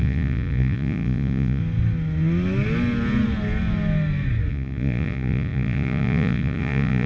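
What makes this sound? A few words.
snowmobile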